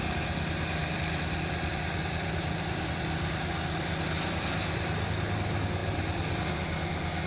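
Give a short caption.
Farm tractor's diesel engine running steadily under load while it pulls a rotary disc ditcher cutting a channel through wet paddy mud.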